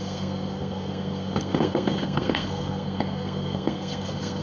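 Cardboard phone box being handled: a quick cluster of light knocks and clicks about two seconds in, then two single clicks, over a steady low hum.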